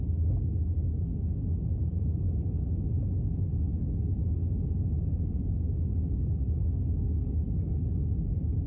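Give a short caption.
Steady low rumble of airflow and jet engines heard inside the cabin of an easyJet Airbus airliner descending on approach to land.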